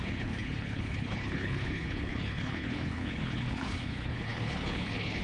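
Dual-sport motorcycle engine running steadily as the bike is ridden at low speed.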